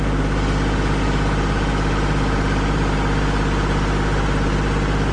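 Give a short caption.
Kubota compact tractor's diesel engine idling steadily, with no change in speed.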